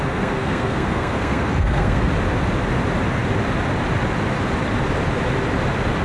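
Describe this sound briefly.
River water rushing over rocks and down a whitewater chute, a steady loud rushing noise, with three brief low thumps spread through it.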